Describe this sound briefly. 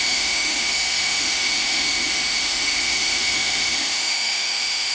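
Handheld electric whisk running steadily with a high motor whine, its wire balloon whisk beating a cream and black-sesame mixture in a ceramic bowl.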